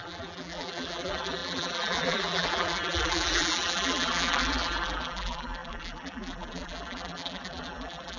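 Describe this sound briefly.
Two vehicles passing on a wet, slushy road one after the other, each a rising and fading hiss of tyres.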